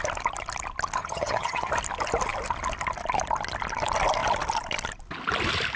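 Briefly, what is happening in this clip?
Water heard through a camera held underwater in a waterproof housing.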